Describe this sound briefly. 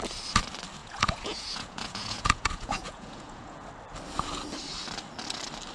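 A hooked fish splashing and sloshing at the surface of a shallow creek while being played on a fly rod, over the flow of the stream, with irregular sharp clicks and knocks throughout.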